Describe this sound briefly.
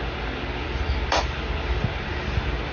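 Phone microphone picking up low handling rumble and fabric rustle as a long black dress is held up close.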